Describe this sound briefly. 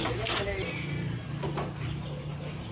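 A few light clicks and knocks as a hand works at the oil filter and the surrounding parts under a car.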